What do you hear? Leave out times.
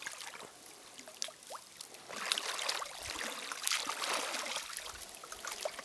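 Water trickling and sloshing in irregular small splashes as a swimmer in a wetsuit moves through shallow water at the surface.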